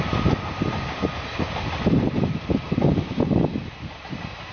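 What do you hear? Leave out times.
Passenger train of ICF coaches rolling past at speed: a steady rumble of steel wheels on rail with clickety-clack over the rail joints.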